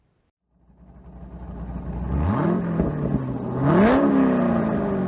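A car engine accelerating: it fades in, rises in pitch twice, the second rise higher and loudest with a sharp crack at its peak about three and a half seconds in, then the pitch slowly falls as it fades away.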